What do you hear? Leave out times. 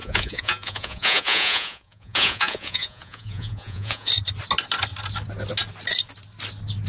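Hand tools and steel suspension hardware being handled.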